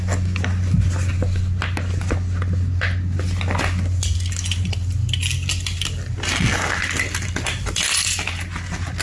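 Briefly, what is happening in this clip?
Clear plastic packaging being slit with a utility knife and handled: scattered clicks and crinkling rustles.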